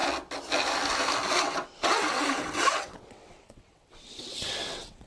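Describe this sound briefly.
A flat steel file run lengthwise along the tips of a Disston D8 4-TPI rip saw's teeth, jointing them to an even height.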